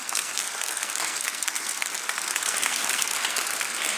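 Crowd applauding: many hands clapping continuously, swelling slightly toward the middle.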